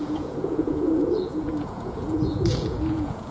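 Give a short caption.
Domestic pigeons cooing, a series of low, repeated, overlapping coos, with a few faint high chirps.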